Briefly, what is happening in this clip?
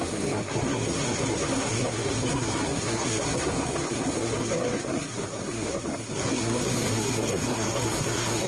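Speedboat's engine running steadily at cruising speed, a loud continuous drone, with water rushing past the hull.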